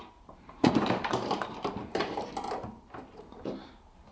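Spring-loaded crocodile clips of a 12 V battery charger being clamped onto a battery's terminals inside a metal ammo box. A sharp click comes about a second in, followed by a couple of seconds of clattering and knocking of the clips and leads, then it quietens.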